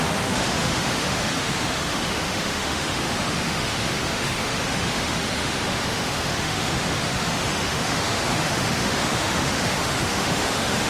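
Steady rushing roar of the Niagara River rapids, white water pouring over the rocks above the falls, growing slightly louder near the end.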